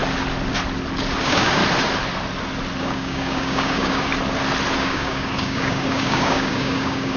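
Small waves washing onto a sandy beach, swelling and easing every second or two, with some wind on the microphone. A faint steady low hum runs underneath.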